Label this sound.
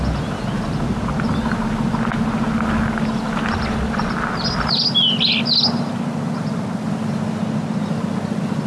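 bird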